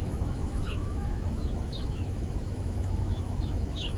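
A cat's low, drawn-out vocalization cuts off in the first half-second. After it come a few faint, short bird chirps, spread out over a low, steady rumble.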